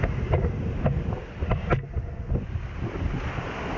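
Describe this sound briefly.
Wind buffeting the camera microphone over the wash of breaking surf.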